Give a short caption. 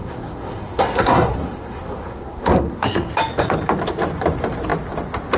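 Dishes, pans and utensils clinking and knocking as they are washed in a stainless steel bowl and set into a plastic dish rack: irregular clinks and knocks, a few of them ringing briefly.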